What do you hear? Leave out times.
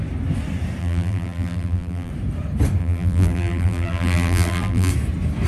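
Container wagons of a freight train rolling past close by: a steady low rumble.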